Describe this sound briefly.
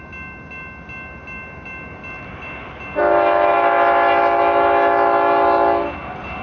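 Railroad grade-crossing bell ringing in quick, even strokes.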